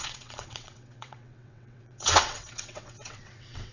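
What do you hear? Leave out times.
Foil wrapper of a Panini Prizm basketball card pack being torn open and crinkled in the hands, in several bursts of rustling.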